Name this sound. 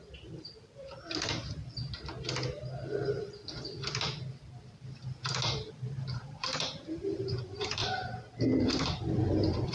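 knitting machine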